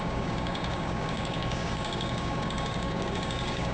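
Ashford Elizabeth 2 spinning wheel turning steadily as yarn is spun: a continuous mechanical whir with rapid, even light ticking.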